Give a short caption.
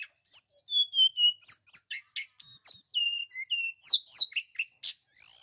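Male tledekan gunung (hill blue flycatcher) singing on and on: a rapid, varied string of high whistles, slurred notes and trills.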